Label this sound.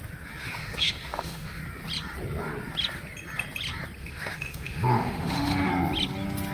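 water buffalo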